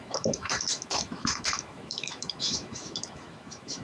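Typing on a computer keyboard: a run of quick, irregular keystrokes with short pauses between them.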